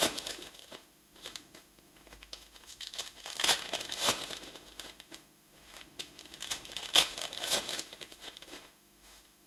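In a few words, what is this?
card pack wrapper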